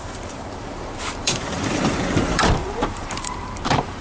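Doors of a 2015 Chrysler Town & Country minivan being worked: a sharp click, then a loud, heavy door shutting a little past the middle, then a last latch click near the end.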